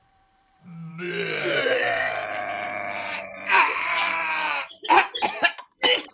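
Several people vocally faking vomiting: after a second of quiet, a long drawn-out retching sound, then a quick run of short gagging heaves.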